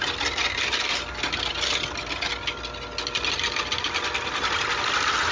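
Electric hand mixer running steadily, its beaters whipping evaporated milk in a bowl until it froths up to double its volume.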